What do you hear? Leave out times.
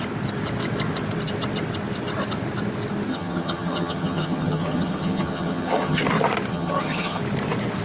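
Handheld gas torch: a few sharp clicks.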